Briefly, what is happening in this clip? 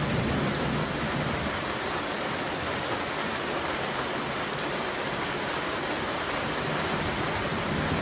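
Heavy thunderstorm: steady rain hiss.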